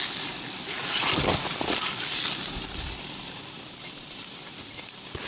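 Rustling of leaves and twigs as a person pushes through dense undergrowth, with a few scattered snaps and knocks.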